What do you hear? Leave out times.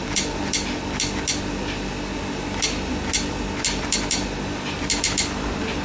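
Typing on a tablet's touchscreen keyboard.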